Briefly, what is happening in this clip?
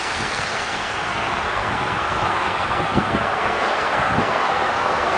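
Steady outdoor street hiss of wind and traffic on a wet, slushy road.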